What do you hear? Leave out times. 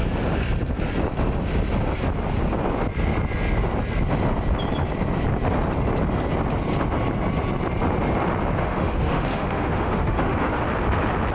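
Wind rushing over the microphone of a rider on a moving motor scooter, with the scooter's engine running underneath.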